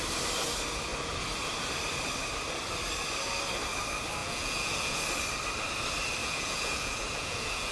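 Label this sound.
train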